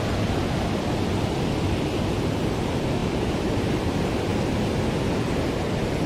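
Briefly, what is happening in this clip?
Rushing water of a waterfall and rocky river, a steady wash of noise growing gradually louder.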